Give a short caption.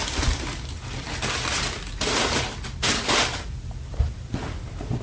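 Paper rustling and sneakers being handled as they are lifted out of a cardboard shoebox, coming in irregular bursts with a few light knocks against the box.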